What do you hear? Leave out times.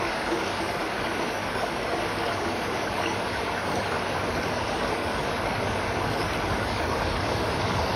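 Shallow creek water running steadily over rocks, an even rushing trickle.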